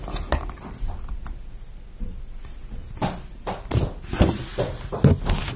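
Handling noise: scattered soft knocks, clicks and brief rustles as a phone and a book are held and moved, with one sharper knock about five seconds in.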